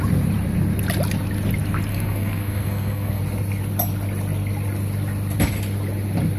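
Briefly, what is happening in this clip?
Water sloshing softly in a plastic tub as a large koi is held still in it, over a steady low hum.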